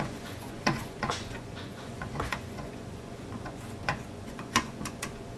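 Light, irregularly spaced clicks and ticks of a hand screwdriver working a small screw into a metal motherboard standoff, the tip and screw tapping metal on metal.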